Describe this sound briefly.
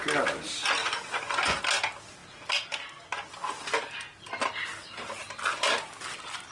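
A plastic radial arm saw blade guard being handled and lifted out of a cardboard box packed with bubble wrap: irregular clicks, rattles and crinkling.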